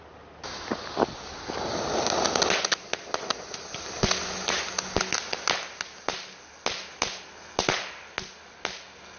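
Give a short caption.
Three Funke Star Kids crackling fountains, small ground fountains, burning one after another. Each starts with a hissing spray that quickly turns into a rapid run of sharp crackling pops, which thin out to scattered single pops before the fountain dies.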